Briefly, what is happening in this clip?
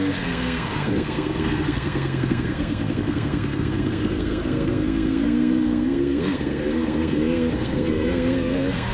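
Dirt bike engine running under load on a dirt trail, its pitch rising and falling again and again as the throttle is opened and closed.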